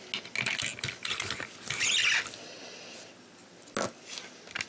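Scattered plastic clicks and taps of a toy train engine and tender being handled on a tabletop, with a brief scrape about two seconds in and one sharper knock about four seconds in.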